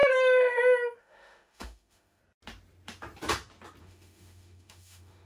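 A woman's high, drawn-out vocal cry lasting about a second, falling slightly in pitch. After it come a few faint knocks and rustles over a low steady hum.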